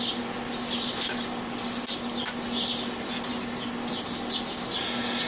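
A screwdriver prising the thin plastic dial plate of a Roberts R727 transistor radio away from its glue: faint scratching and small clicks, with one sharper click about one and a half seconds in, over a faint steady hum.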